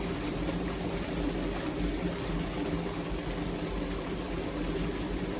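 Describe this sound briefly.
Floodwater pouring down through a storm drain grate, a loud steady rushing drone with a low hum in it.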